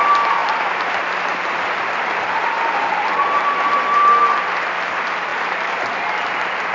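Audience applauding steadily, with a couple of long held calls rising above the clapping, one at the start and one around the middle.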